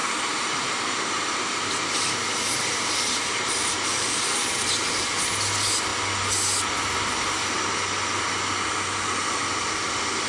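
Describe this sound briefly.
Small shop vacuum running steadily, its thin hose drawing dust out of a tube radio's chassis.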